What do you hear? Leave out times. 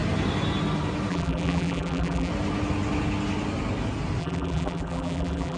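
A motor running steadily: a continuous low drone with a held hum tone through it.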